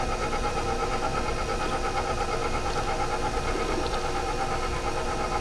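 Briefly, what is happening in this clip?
KitchenAid Professional 600 stand mixer running at a steady speed, its wire whip beating egg yolks and sugar in the steel bowl: a steady motor whir with a fast, even pulse.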